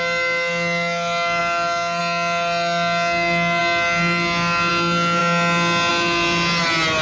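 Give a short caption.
ACA Allertor 125 rotating two-horn civil-defense siren sounding a steady tone at full pitch during a test. The loudness swells and dips gently as the horns turn.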